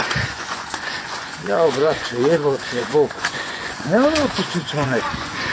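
A voice speaking two short stretches of words, quieter than the nearby talk, over a steady outdoor hiss with a few sharp handling clicks.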